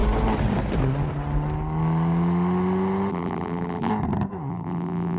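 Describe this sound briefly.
Car engine accelerating hard through the gears.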